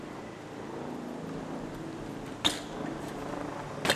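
Steady low hum of a motor vehicle running in the street, with one sharp knock about two and a half seconds in.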